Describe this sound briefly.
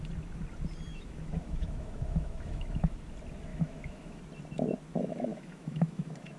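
Muffled underwater ambience picked up by a camera held below the surface.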